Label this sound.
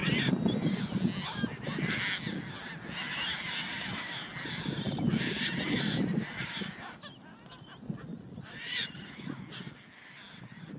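tern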